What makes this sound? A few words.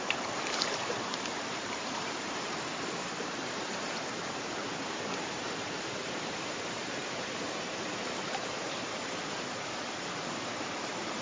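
insects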